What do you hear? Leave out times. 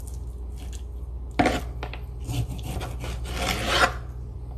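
Cutco kitchen knife slicing raw chicken breast on a plastic cutting board: irregular sawing and scraping strokes of the blade through the meat and against the board, with a few sharper knocks. A steady low hum runs underneath.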